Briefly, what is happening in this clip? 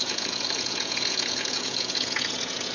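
Washing machine filling with water: a steady rush of water pouring into the drum.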